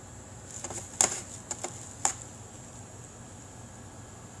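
A few faint clicks of a computer mouse button, a cluster in the first half with the sharpest about a second in and one more near the end, over a faint steady high-pitched whine.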